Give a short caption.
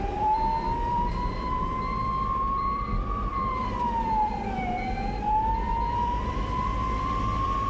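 Ambulance siren wailing over the steady low rumble of the moving vehicle.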